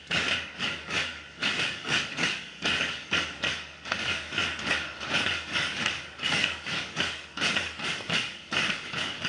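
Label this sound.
drums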